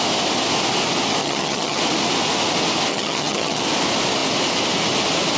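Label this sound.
waterfall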